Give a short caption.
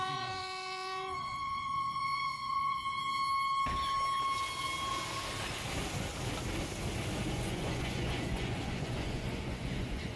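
A locomotive's horn sounds a long, steady multi-tone blast as it closes on a van stopped on a level crossing.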